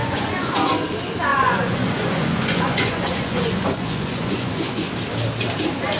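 Egg fried rice sizzling in a hot steel wok while a metal ladle stirs and scrapes it against the pan, with scattered clinks of the ladle on the steel.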